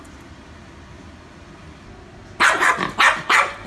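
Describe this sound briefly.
Small dog barking in short, sharp bouts at a hand held up before it.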